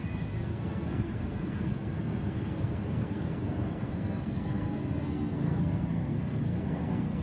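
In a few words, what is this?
jet airliner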